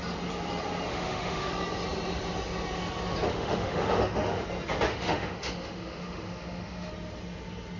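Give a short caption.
Interior running noise of an NJ Transit Multilevel passenger coach in motion: a steady low rumble of wheels on rail with scattered clicks and knocks.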